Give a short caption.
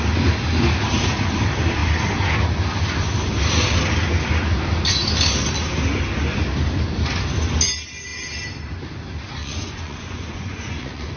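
Norfolk Southern coal gondola cars rolling past, a steady low rumble of steel wheels on rail.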